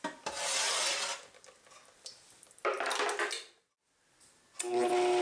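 A metal ladle clinks and scrapes as it scoops roasted tomato sauce from a roaster and tips it into a blender jar, in a couple of short stretches. About four and a half seconds in, a Vitamix blender motor starts and runs loud and steady at a constant pitch, pulverizing the tomatoes into sauce.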